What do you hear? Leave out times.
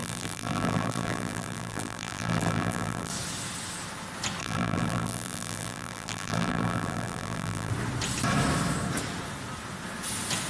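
C88K-31.5 electro-hydraulic die forging hammer striking a red-hot steel workpiece in its die.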